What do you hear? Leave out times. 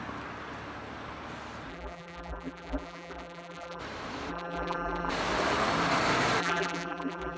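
Town street ambience with steady background traffic noise, as cars pass close by.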